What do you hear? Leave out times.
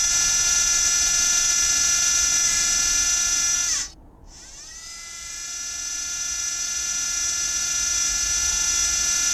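High-pitched electric motor whine of a rover's motors.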